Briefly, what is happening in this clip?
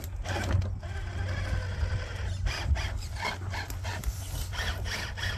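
Radio-controlled Traxxas TRX4 K10 rock crawler's motor and geared drivetrain whining as it crawls over rocks, with many sharp clicks and knocks of tyres and chassis against stone.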